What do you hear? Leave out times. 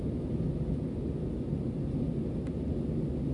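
Steady low roar of an Airbus A320 cabin in flight, from engine and airflow noise.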